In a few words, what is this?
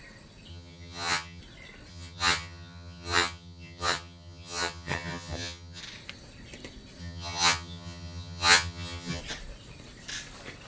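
palette knife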